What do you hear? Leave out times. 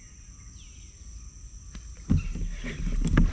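Steady high insect buzzing with a bird giving repeated falling whistles.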